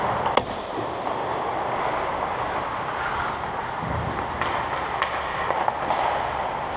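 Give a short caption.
Ice hockey play: a steady scraping hiss of skate blades on the ice.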